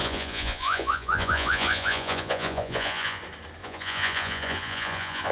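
Young racing pigeons coming down into a loft, with bursts of wing flapping and scuffling. About half a second in comes a quick run of about seven short rising chirps.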